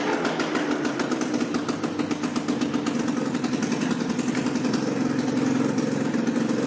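Two-stroke 440 snowmobile engine fitted in a golf cart, running steadily and loudly with fast, even firing pulses.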